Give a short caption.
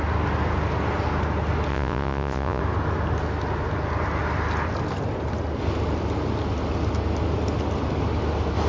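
Cargo ship Skarpoe passing close by: a steady low engine hum under the rush of water from its bow wave.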